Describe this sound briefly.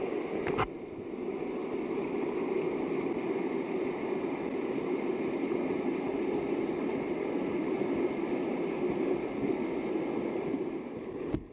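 Steady rush of whitewater rapids heard from water level among the kayaks.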